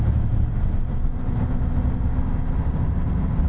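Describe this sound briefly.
2009 Kenworth T800 truck's diesel engine pulling steadily on the highway, heard from inside the cab, with a steady low drone.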